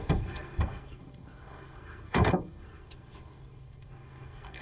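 Thuds and knocks on the deck of a metal jon boat while a landed redfish is handled on it: two light thuds in the first second and one sharp, loud knock about two and a half seconds in.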